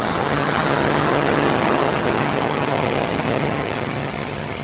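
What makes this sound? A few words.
ocean waves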